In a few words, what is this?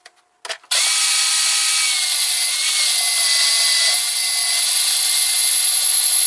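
band saw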